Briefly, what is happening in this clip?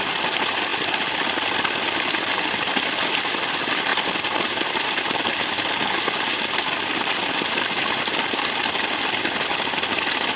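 Borewell water gushing steadily from a pipe outlet and splashing onto wet ground, lifted by a 5 hp, 10-stage submersible pump running at full flow.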